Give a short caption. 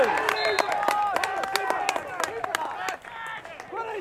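Touchline shouting at a Gaelic football match: several men's voices calling out and urging on players, overlapping.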